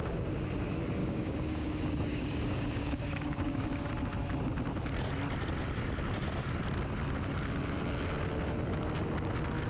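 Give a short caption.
Honda CBR125R's single-cylinder four-stroke engine running hard at high revs, rising and falling in pitch, under a steady rush of wind on the microphone.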